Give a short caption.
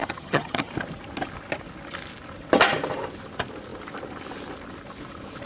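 Large aluminium pot of natural dye boiling hard with eri silk in it, giving a steady bubbling hiss. Scattered sharp clicks and knocks run through it.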